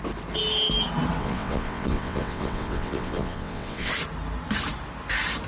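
Rubber eraser rubbing on drawing paper, erasing pencil guide lines, with three short, brisker strokes near the end.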